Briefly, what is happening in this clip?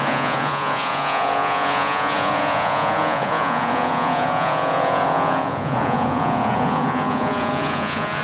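Historic racing car engines at full throttle accelerating up the track, several cars one after another, their revs climbing and dropping back again and again as they change gear.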